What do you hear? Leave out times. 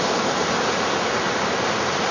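Ocean surf breaking on a beach.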